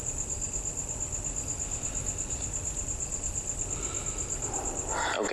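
Crickets trilling steadily in a high, fine pulse over a low background hum.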